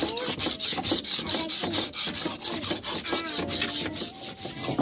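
Knife blade being sharpened on a wet whetstone: quick, rhythmic back-and-forth scraping strokes of steel on stone.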